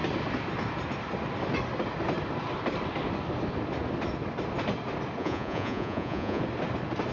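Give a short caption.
El Chepe passenger train's diesel locomotive pulling into a station.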